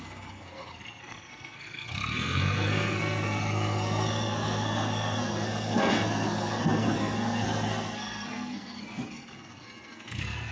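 Hydra mobile crane's diesel engine revving up about one and a half seconds in and holding a steady high drone while it works the boom, with two sharp knocks in the middle, then dropping back toward idle.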